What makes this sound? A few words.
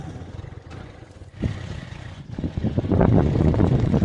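wind noise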